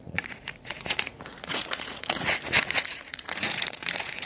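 Plastic jelly bean bag crinkling and rustling as a hand rummages in it for a bean: a dense run of crackles, loudest in the middle.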